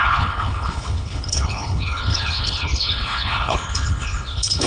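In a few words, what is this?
birds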